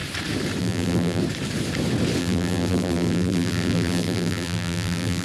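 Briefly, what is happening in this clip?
Rushing wind buffeting the microphone of a body-worn camera while skiing downhill, with the hiss of skis sliding over snow.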